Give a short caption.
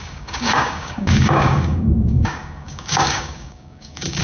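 Kitchen clatter: irregular sharp knocks of a chef's knife on a wooden cutting board as cabbage is cut and handled.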